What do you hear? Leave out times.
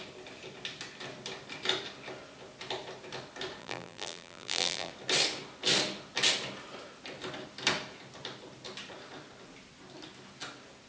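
Irregular clicks, taps and knocks as a handle is unscrewed from a refrigerator's glass door, the tool and handle rattling against the door.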